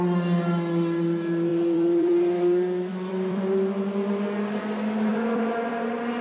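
Racing V8 engine of a Le Mans hypercar, the Vanwall Vandervell 680's Gibson GL458, running hard at high revs. Its note climbs slowly as it accelerates, then holds steady.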